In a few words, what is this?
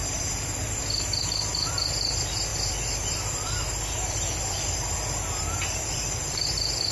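insects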